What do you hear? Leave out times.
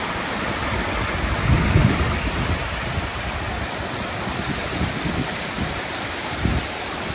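Small snowmelt stream trickling and running over rocks, a steady rushing sound, with a few low thumps.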